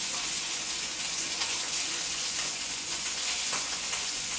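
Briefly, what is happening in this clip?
Chicken thighs frying skin side down in a pan: a steady sizzle of hot chicken fat with scattered crackles and pops.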